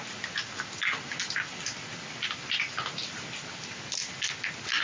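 Silver fox (a melanistic red fox) chewing a piece of dried pumpkin: faint, irregular crunches and clicks.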